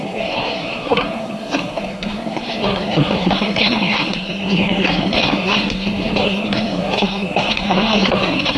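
Horses' hooves clattering and knocking irregularly on rocky ground, over a steady low hum.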